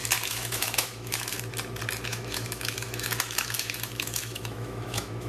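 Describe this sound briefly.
A package of paper die cuts being worked open by hand.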